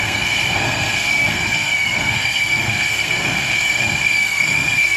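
Jet-powered semi truck's turbine engine running with a steady high whine over a low rumble.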